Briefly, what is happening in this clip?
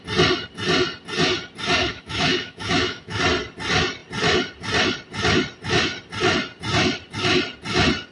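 Engine oil being pumped into a truck engine's filler through a metered oil gun.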